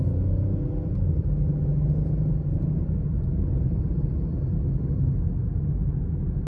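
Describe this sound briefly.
In-cabin drive noise of a 2021 Ford Bronco Sport Big Bend: a steady low rumble of road and tyre noise mixed with the engine.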